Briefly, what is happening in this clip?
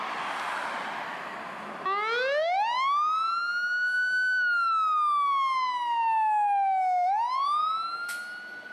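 Fire engine siren on an emergency run, from a 2018 Seagrave Marauder II pumper.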